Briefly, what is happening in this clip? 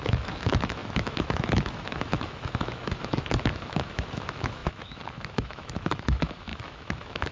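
Steady rain falling, a dense, irregular patter of individual drops.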